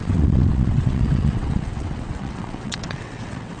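Wind buffeting the microphone: a low rumble, strongest in the first two seconds and then easing off, with a couple of faint clicks about three seconds in.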